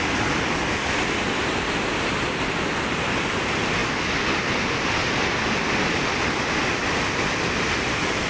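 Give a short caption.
River floodwater rushing through the fully opened spillway gates of a barrage, a loud, steady rush of churning water.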